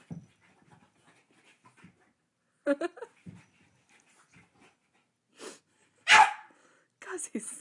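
French bulldog making play noises: panting, with short barks or yelps in separate bursts. The loudest burst comes about six seconds in.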